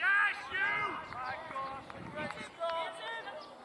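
Cricket players shouting across the field: one loud call about a quarter of a second in, then several shorter calls.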